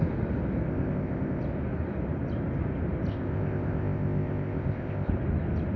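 Steady rush of ocean surf on a beach, heaviest in the low end, with faint short high chirps a few times.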